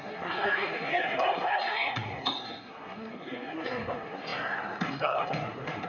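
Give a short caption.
Basketball bouncing on a hardwood gym floor during play, with players and spectators shouting, echoing in a large gym.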